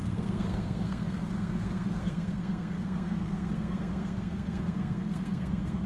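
Steady low hum of an idling engine, running evenly without change.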